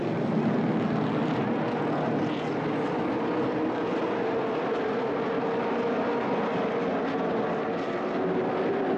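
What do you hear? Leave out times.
Several late model stock car V8 engines racing around the oval under power, their pitch rising and falling as the cars pass.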